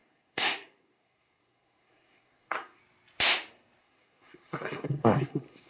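Three sharp knocks: one about half a second in, then two close together near three seconds. They come from pounding a ball peen hammer's new hickory handle to drive and seat the head on it. A second of scuffing and knocking follows near the end as the hammer is lifted and handled.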